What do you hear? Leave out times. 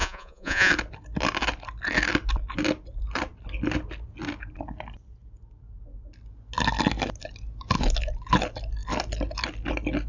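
Close-miked chewing of shrimp.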